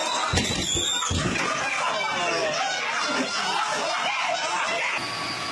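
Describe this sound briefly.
Excited yelling, screaming and laughter from a couple of people as a man is thrown off a home treadmill.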